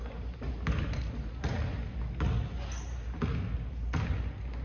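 Basketball being dribbled on a hardwood gym floor, a bounce about every three-quarters of a second.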